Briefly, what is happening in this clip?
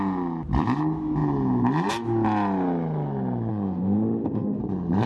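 A car engine revved hard again and again, its pitch rising and falling with each blip, with sharp exhaust pops between the revs.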